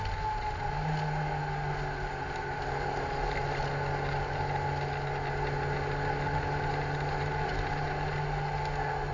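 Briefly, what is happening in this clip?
Lotus Elise 111R's Toyota 2ZZ-GE 1.8-litre four-cylinder (VVTL-i) pulling on track, heard from the open cockpit. Its note rises and falls with throttle and gear changes.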